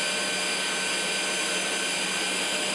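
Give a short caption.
Steady whine of a Tornado GR1's RB199 turbofan engines heard inside the cockpit, with several fixed tones.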